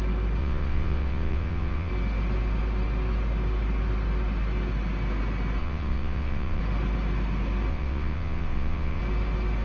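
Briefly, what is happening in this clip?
Massey Ferguson 7718S tractor's six-cylinder diesel engine running steadily, heard from inside the cab, with a steady whine over the drone.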